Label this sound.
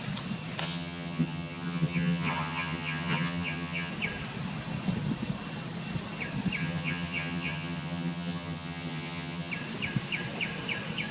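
bird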